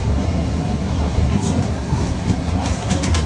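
Cabin noise aboard a moving Wright GB Kite Hydroliner hydrogen fuel-cell bus: a steady low rumble from the road and running gear. Sharp rattles and clicks from the body and fittings come in clusters, mostly in the second half.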